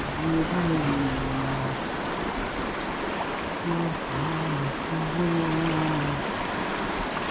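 Steady rush of flowing river water, faint, with low voices now and then.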